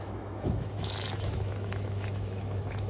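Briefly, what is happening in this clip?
An elderly cat at its cat food, quiet small ticks of eating over a steady low hum.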